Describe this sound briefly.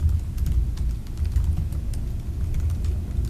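Typing on a computer keyboard: quick, irregular keystroke clicks throughout, over a low steady hum.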